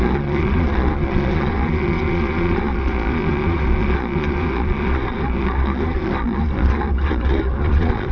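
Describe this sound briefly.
XY 1100R 4x4 buggy's engine running hard at race pace, heard from on board, its pitch rising and falling as the throttle opens and closes.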